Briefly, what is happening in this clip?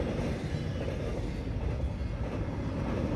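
Double-stack intermodal freight train's container well cars rolling past at speed: a steady rumble of steel wheels running on the rails.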